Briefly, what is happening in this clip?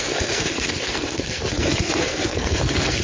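Continuous rattling and knocking of a bike jolting over a rough dirt trail, with wind and brush noise over the microphone.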